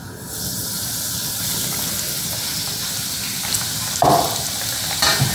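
Breaded chicken sizzling as it deep-fries in hot sunflower oil in a pan, the sizzle rising about half a second in as the piece goes into the oil and then holding steady. Two short knocks sound near the end.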